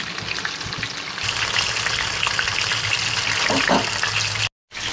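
Chitol (clown knifefish) steaks sizzling in hot oil in a grill pan, a steady crackling hiss that grows stronger about one and a half seconds in, with a brief break near the end.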